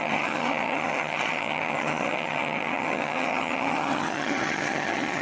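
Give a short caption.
Hand-held gas torch burning with a steady rushing hiss as its flame heats borax flux in a ceramic melting dish, glazing the dish.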